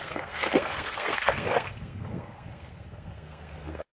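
Water splashing in bursts for over a second around a large white sturgeon held in shallow river water, over a steady low hum.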